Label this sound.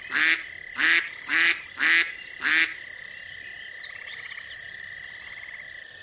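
stork, duck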